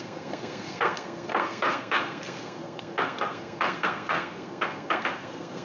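Chalk tapping and scratching on a blackboard as a formula is written: a run of sharp clicks, several a second, in short clusters with brief gaps between strokes.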